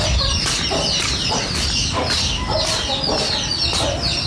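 Chickens clucking, with a dense run of short, high chirping calls several times a second.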